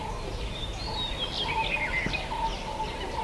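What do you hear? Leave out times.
Outdoor ambience of many small birds chirping in short, quick downward-sweeping calls over an even background hiss, with a steady run of soft repeated notes lower down.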